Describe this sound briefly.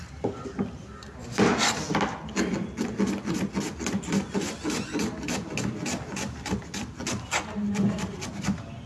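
Kitchen knife slicing a red onion on a plastic cutting board: a quiet stretch of peeling.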